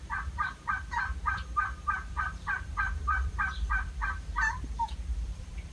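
Kitten mewing over and over in quick, short, high mews, about three a second, stopping a little after four and a half seconds in with one lower mew: pleading meows.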